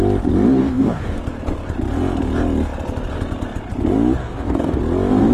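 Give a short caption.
Two-stroke dirt bike engine under constant throttle work, its pitch rising and falling as the throttle is opened and closed.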